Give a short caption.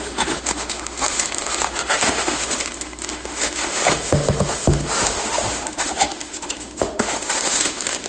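Packaging being handled and unwrapped: irregular crinkling and rustling with scattered light clicks and knocks.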